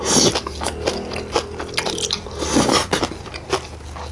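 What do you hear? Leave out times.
A person chewing and crunching food close to the microphone.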